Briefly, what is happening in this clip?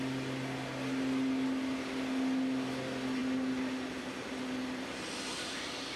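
Embraer 195's GE CF34-10E7 turbofan engines running as the jet taxis in toward the gate.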